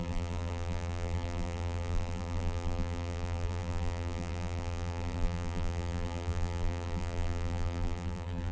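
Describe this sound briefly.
Heavy diesel farm machinery running with a steady low drone: a tractor powering a grain cart's unloading auger into a grain trailer, and a combine harvesting wheat.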